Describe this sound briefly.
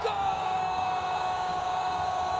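A football commentator's long drawn-out shout of "gooool" for a goal, held on one note that slowly falls in pitch.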